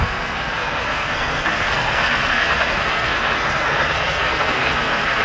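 Steady rushing of a mountain river, a little stronger about one and a half seconds in, with a brief low thump right at the start.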